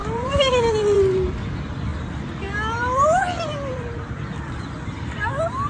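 Playground swing squeaking on its chain hangers as it swings back and forth: a long squeal that rises and then falls in pitch with each swing, about three seconds apart, with a shorter one starting near the end.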